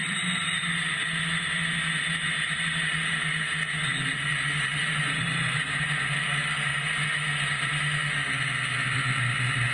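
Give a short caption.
FPV quadcopter's MT2206 brushless motors and propellers droning steadily, heard from the aircraft's onboard camera.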